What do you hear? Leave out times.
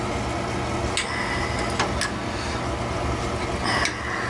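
Oil-fired heating system running: a steady mechanical hum from the burner and circulator pump, with a few sharp clicks.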